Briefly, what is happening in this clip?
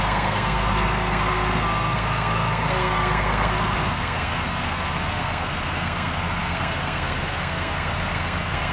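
Liebherr crawler bulldozer's diesel engine running steadily under load, its note shifting a couple of times.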